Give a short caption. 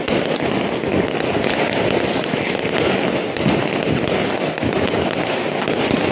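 Many fireworks going off at once across a city: a dense, unbroken crackle of bangs and pops.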